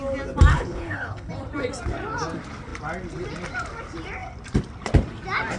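Voices of people and children playing in a swimming pool, chattering and calling over each other, with a few sharp short knocks, the loudest about half a second in and two close together near the end.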